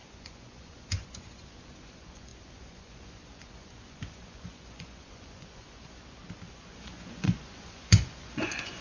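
A few sharp metal clicks as a steel tool presses and slips against a Ruger Security Six revolver's frame, pushing on the trigger-group latch button to start the trigger group out. A faint click about half a second in, then louder ones near the end, the loudest about seven and a half seconds in.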